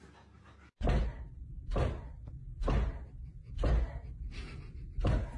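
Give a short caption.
Dog barking.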